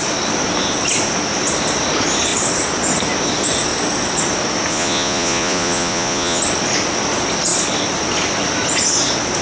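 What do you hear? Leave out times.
Steady, high-pitched drone of insects.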